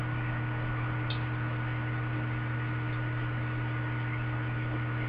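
Steady low electrical hum with faint room noise, with no other sound standing out.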